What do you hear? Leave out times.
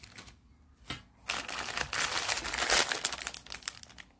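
Hands opening and handling a cardboard box and its plastic-wrapped contents: irregular rustling, tapping and scraping.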